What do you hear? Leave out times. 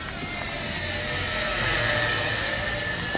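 Tarantula X6 hexacopter drone's rotors whining as it flies.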